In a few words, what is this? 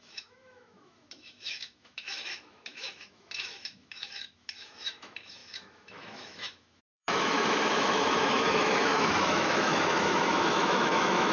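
torch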